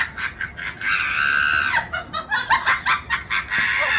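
Shrill, cackling human laughter in quick bursts, with a long held shriek about a second in.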